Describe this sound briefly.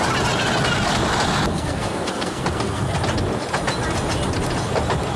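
Train on the 15-inch-gauge Ravenglass and Eskdale Railway running along the track with a steady rumble and wheels clattering over the rails.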